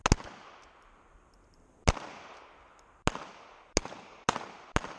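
Revolver gunfire, the nearest shots from a Colt Python: about seven sharp cracks, each with a short echo. The first two come almost together just after the start, then after a pause they come faster, about every half second near the end.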